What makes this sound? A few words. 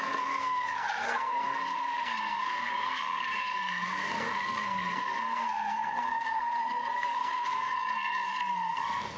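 tire squeal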